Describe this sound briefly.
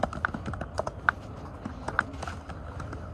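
Computer keyboard typing: irregular, scattered key clicks in a quiet room.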